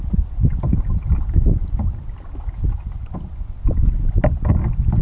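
Double-bladed paddle strokes splashing in the water beside a folding plastic kayak, over heavy wind rumble on the microphone, with a couple of sharp knocks a little past four seconds in.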